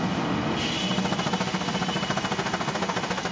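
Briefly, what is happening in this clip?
Circular sawmill running as a log on the carriage is worked past the large blade.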